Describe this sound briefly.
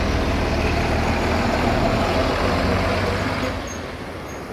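Tram running on street track.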